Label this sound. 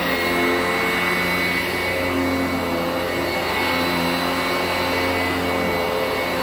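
vacuum cleaner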